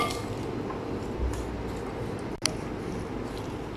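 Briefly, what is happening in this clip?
Spoon clinking against a glass mixing bowl while a moist vegetable-and-cream mixture is stirred.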